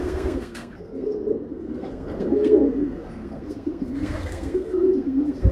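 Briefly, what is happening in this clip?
Racing pigeon cock cooing repeatedly in low, throaty phrases, the courting coo of a cock put next to a new hen.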